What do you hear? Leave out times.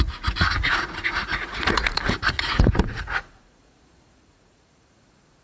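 Close handling noise at the kart-mounted camera.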